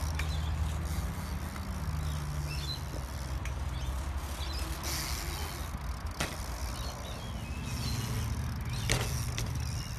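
Small BMX bike's tyres rolling on a concrete skatepark bowl, a steady low rumble that rises and falls with speed, with a few sharp clicks or knocks from the bike.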